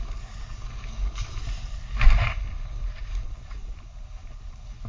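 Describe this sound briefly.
Wind rumbling on an action camera's microphone as a rider slides fast through fresh powder snow, the snow hissing under the rider.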